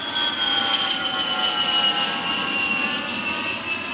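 Jet airliner engines passing overhead and moving away: a whine of several tones gliding slowly down in pitch over a steady rushing noise.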